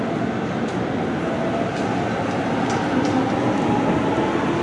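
Seibu 30000 series electric train pulling into the station, its wheels and motors making a steady rumble that grows slightly louder, with a faint motor whine from about two seconds in.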